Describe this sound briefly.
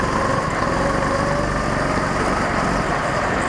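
Go-kart's small engine running at fairly steady revs, heard from the kart itself.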